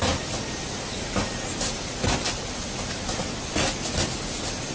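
Dull thumps of a rubber balloon being batted back and forth between a person's hands and a cat's paws, about five hits at uneven intervals.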